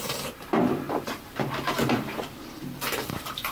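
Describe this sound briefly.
Hard plastic bath toys knocking and clunking against each other and the tub, with small splashes of bathwater.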